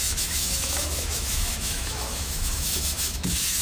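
Hands rubbing and pressing over a folded sheet of paper: a faint, steady swishing of palms on paper, spreading the wet paint inside the fold so it prints on both halves.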